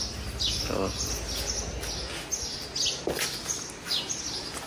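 Small birds chirping in short, scattered high calls, with a brief voice sound about a second in and a short sharp knock a little after three seconds.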